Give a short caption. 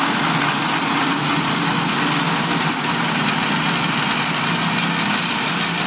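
Automatic wood copy lathe turning a wooden handle: the spinning blank and moving cutter head shear wood with a loud, steady whine and hiss of chips.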